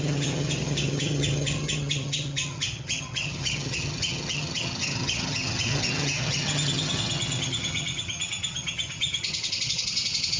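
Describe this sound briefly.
Lovebird singing a long, very fast chattering trill, the drawn-out 'ngekek' that fanciers prize.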